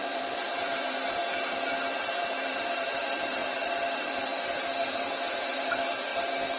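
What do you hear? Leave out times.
Doosan CNC lathe running with its spindle turning at 1000 rpm: a steady whir with several steady hums, unchanging throughout.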